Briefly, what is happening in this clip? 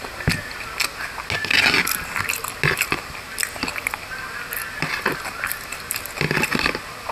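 Close-up eating sounds: wet chewing and mouth clicks from a bite of fried egg, and a metal spoon scraping and tapping in a plastic food container. The sounds come in irregular bursts.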